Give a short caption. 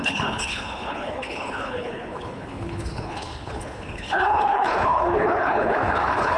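Live sound of an indoor basketball game: the ball bouncing on the hardwood-style gym floor, short sneaker squeaks, and players' voices, echoing in a large sports hall.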